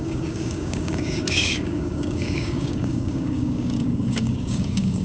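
Car engine and road noise heard from inside the cabin: a steady low hum whose engine note drops slightly partway through, with a few faint clicks and a brief hiss about one and a half seconds in.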